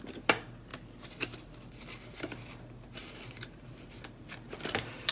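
Paper banknotes rustling as they are slid into a plastic binder envelope and the binder's envelope pages are turned, with a few scattered soft clicks and taps; faint.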